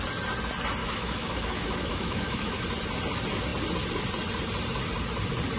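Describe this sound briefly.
Electric high-pressure car-wash pump running steadily, its motor and pump humming under the hiss of the water jet spraying.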